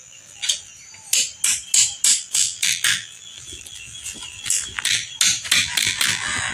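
Claw hammer striking nails into a wooden board. The strikes come in two quick runs, about three a second, with a pause of about a second and a half in the middle.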